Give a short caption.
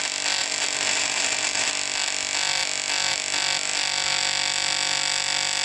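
Merkle MobiTIG 180 AC/DC TIG welding arc at about 110 A.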